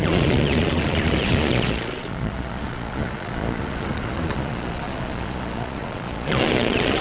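Outdoor street ambience: a steady rush of road traffic mixed with wind noise on the microphone, dipping a little about two seconds in and growing louder again about six and a half seconds in.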